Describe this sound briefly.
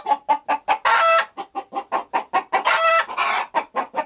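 Domestic rooster clucking in a rapid run of repeated calls, with louder crowing calls among them, after a pigeon's last coo.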